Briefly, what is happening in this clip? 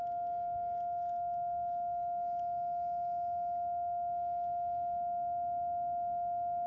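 Yaesu FT-891 transceiver's CW sidetone: a short beep.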